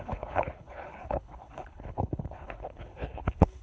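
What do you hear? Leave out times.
Handling noise from a phone being gripped and turned in the hand: irregular thumps and rubbing on the microphone.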